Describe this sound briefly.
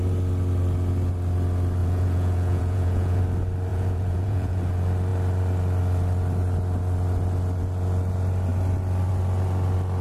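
Long-tail boat engine running steadily at speed, a loud, unbroken deep drone, with water rushing along the hull.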